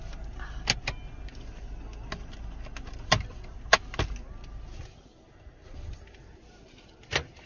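Inside a parked car: a steady low rumble that drops away about five seconds in, with a few sharp clicks and knocks from the cabin as someone opens the car and searches it.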